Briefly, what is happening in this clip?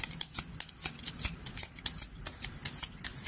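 A deck of Lenormand cards being shuffled by hand: a long, irregular run of quick papery card slaps and flicks.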